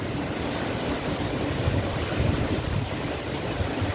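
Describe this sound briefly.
Strong dry wind of a dust storm rushing through trees in uneven gusts, without rain.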